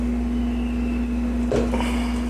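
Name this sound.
hum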